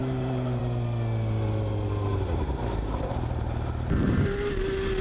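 Sport motorcycle engine heard from on board, its note slowly falling as the revs drop; about four seconds in the revs jump suddenly to a higher note that holds steady.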